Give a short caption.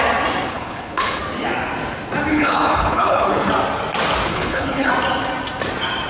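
A badminton doubles rally echoing in a large hall.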